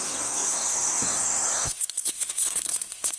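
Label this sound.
crickets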